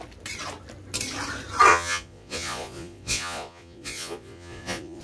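Long metal spatula scraping and knocking against a metal kadai while stirring a wet, chunky curry of diced white pumpkin, in about seven irregular strokes.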